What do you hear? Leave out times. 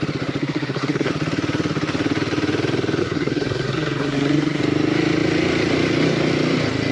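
Royal Enfield Himalayan 450's single-cylinder engine running under constantly changing throttle, its pitch rising and falling as it pulls and backs off.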